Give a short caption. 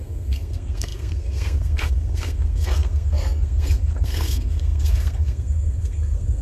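Close handling noise from hands baiting a hook and gripping a fishing rod right by the microphone.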